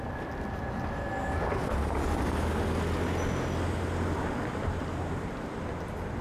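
A car passes close by and drives on ahead down the street; its engine and tyre noise swell about one and a half seconds in and then fade away.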